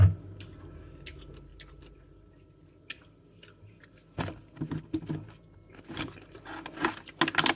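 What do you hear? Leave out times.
Intermittent rustling and clicking of a clear plastic food tub and a bunch of grapes being handled as grapes are plucked off their stems one by one.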